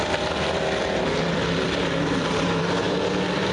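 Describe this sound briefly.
Several dirt-track stock car engines running hard around the oval, a dense steady engine noise whose pitch wavers up and down as the cars lap.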